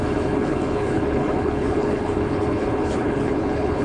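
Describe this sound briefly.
Caterpillar C9 ACERT diesel engine of a 2003 Neoplan AN459 articulated bus, heard from inside the bus, running steadily under way with a deep drone.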